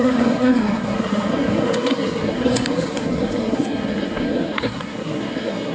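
Honeybee colony in an underground nest buzzing, a steady dense drone of many bees, with a few light clicks in between.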